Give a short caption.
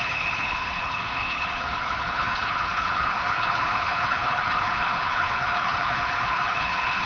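Model train running steadily along the layout track: a continuous mechanical running sound with a few steady tones over an even noise.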